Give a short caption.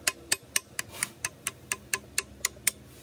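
Compressed-air blow gun firing in short blasts of hiss, each starting and stopping sharply, to blow out an engine's connecting rod and piston.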